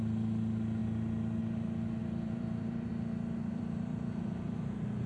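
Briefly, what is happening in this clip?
Four-cylinder turbo diesel engine heard from inside the cab, running steadily at highway speed at about 3,300 to 3,500 rpm: a steady, even drone.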